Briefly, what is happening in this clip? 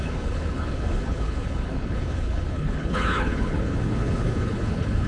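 Busy city street traffic: a steady low rumble of passing vehicles.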